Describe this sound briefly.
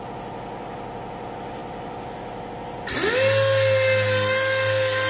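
Pneumatic (air-driven) orbital sander with a soft interface pad dry-sanding a car's clear coat.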